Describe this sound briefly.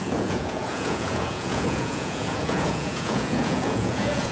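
Several radio-controlled derby cars running at once on an OSB plywood floor: a loud, steady mix of high motor whines and tyres scrubbing the boards, with short knocks of the cars hitting each other now and then.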